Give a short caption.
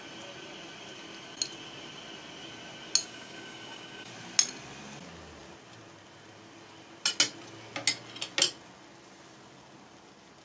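A metal spoon clinking sharply against a small plate and a stainless steel pot: three single clinks.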